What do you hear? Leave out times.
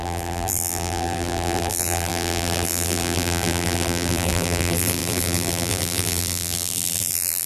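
Two Freightliner Class 66 diesel locomotives, each with a two-stroke V12 engine, hauling a rail head treatment train past at line speed.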